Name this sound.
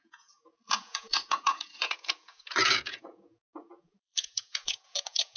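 plastic toys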